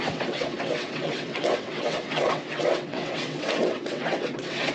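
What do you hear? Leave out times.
Spoon stirring thick brownie batter by hand in a mixing bowl: continuous scraping against the bowl, with many quick knocks of the spoon.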